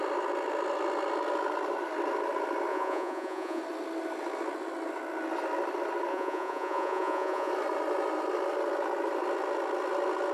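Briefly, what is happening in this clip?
Diesel engine of a JCB backhoe loader running steadily while it digs and loads soil, its level easing off and picking up a little as the work goes on.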